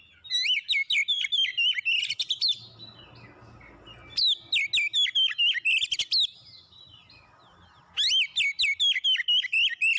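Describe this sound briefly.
Oriental magpie-robin singing.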